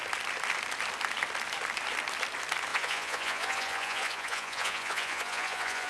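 Audience applauding, a dense steady clapping, with two short high calls rising over it.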